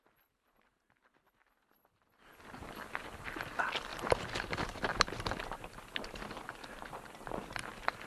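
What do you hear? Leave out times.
Mountain bike rolling down a loose gravel and scree track: tyres crunching over stones, with frequent clicks and rattles from the bike.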